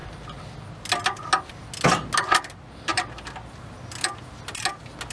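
Socket ratchet clicking in several short bursts while water pump bolts are tightened by hand.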